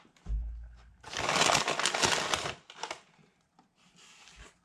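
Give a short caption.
A Popeyes paper sandwich bag crinkling and rustling in repeated bursts as it is handled and opened.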